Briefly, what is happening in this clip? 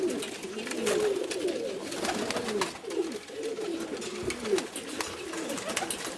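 Many Macedonian Donek pigeons cooing at once in a continuous overlapping chorus, with scattered sharp clicks.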